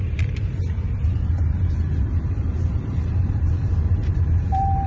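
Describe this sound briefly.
Steady low rumble of a car on the move, heard from inside the cabin.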